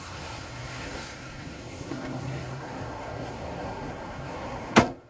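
Steady noise, then the Mazda 3's car door shut with a single loud thud near the end.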